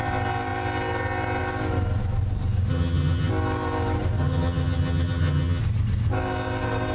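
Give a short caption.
Diesel locomotive air horn on Norfolk Southern GE ES44AC 8064 sounding the grade-crossing signal as it approaches the crossing: long, long, short, long.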